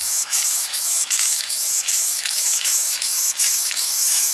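Aerosol spray-paint can hissing in quick successive bursts, about three a second, with short breaks between them.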